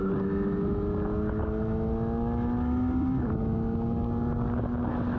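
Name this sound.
vehicle engine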